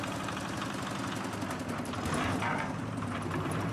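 Cement mixer's small diesel engine running steadily, growing a little louder about two seconds in.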